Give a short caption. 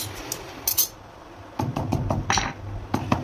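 Wooden mallet striking leather work gloves, in quick runs of sharp knocks with short pauses between them, over a steady low hum.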